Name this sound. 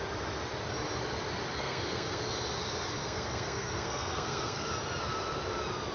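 traffic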